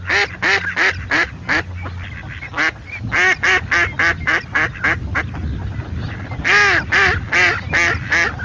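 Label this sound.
birds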